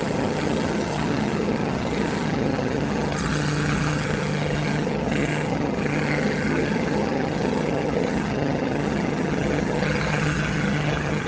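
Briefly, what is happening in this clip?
A 110 cc ATV engine running as the quad circles in the mud.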